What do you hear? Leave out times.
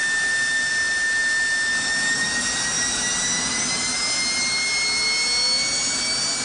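General Electric F110-GE-100 turbofan running on a test stand in an enclosed engine test cell: a loud, steady roar with a high whine held at one pitch.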